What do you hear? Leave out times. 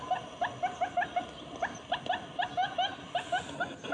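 Barred buttonquail calling.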